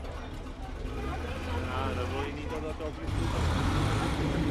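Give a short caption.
Engines of WWII military vehicles, a tracked armoured vehicle and a jeep-type vehicle, rumbling low as they drive slowly past.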